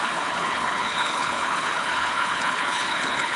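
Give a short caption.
Model train running past, two diesel locomotives hauling boxcars along the track, a steady running noise.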